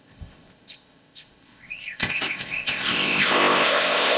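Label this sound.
cordless drill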